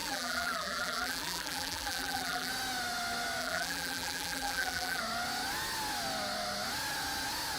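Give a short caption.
FPV drone's brushless motors and propellers whining loudly, heard from the drone's onboard camera. The pitch wavers up and down constantly as the throttle is worked through the flight.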